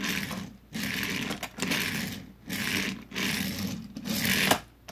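A diecast NASCAR stock car pushed back and forth across a tabletop, its wheels rolling with a rough scraping rumble in about eight strokes. The car doesn't roll well because its chassis isn't pushed in all the way and rubs on the surface.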